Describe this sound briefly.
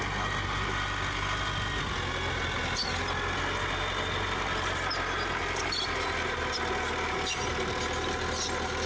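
Small Mitsubishi crawler bulldozer's diesel engine running steadily while it travels and pushes rubble, with wavering squeals from its steel tracks and a few sharp clanks.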